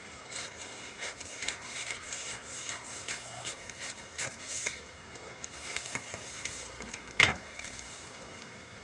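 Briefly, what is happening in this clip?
Scissors cutting through brown pattern paper, with the sheet rustling and crackling as it is turned and handled.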